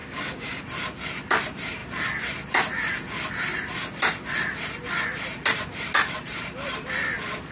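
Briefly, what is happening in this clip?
Short bird calls repeating over and over, with many sharp clicks or taps at irregular intervals that are the loudest sounds.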